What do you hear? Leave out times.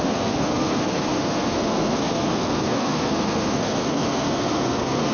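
Waterfall: falling water rushing in a steady, loud, unbroken wash of noise.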